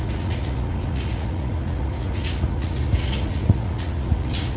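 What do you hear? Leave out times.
Potatoes being peeled by hand.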